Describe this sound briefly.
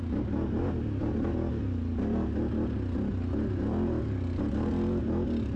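Can-Am Outlander XMR 1000R ATV's Rotax V-twin engine running under throttle as it is ridden, its pitch rising and falling over and over.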